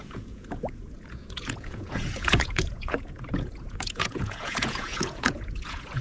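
Water lapping against the hull of a drifting Sea-Doo FishPro Trophy jet ski, with scattered sharp knocks and clicks at irregular intervals while a fishing reel is worked against a hooked snapper.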